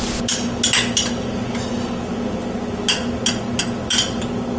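A metal spoon clinking against a small glass cup and a ceramic bowl as yogurt is scooped out. The light clicks come in two groups, one in the first second or so and another in the last two seconds.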